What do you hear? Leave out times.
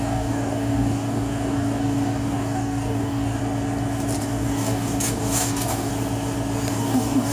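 Steady mechanical hum of a household appliance, such as a fan or air conditioner running in the room.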